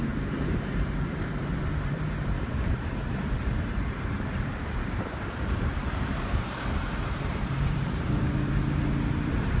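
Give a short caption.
Car engine and road noise heard from inside the cabin while driving in highway traffic.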